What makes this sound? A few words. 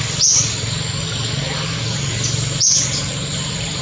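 bird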